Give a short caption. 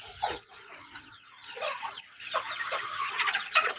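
A flock of hens clucking.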